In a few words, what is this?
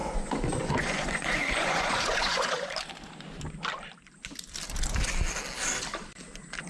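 water splash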